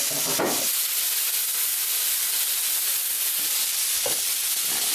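Steak sizzling steadily on the hot plate of a Severin KG 2397 electric teppanyaki flat griddle. There is a sharp click about half a second in and a couple of faint knocks near the end.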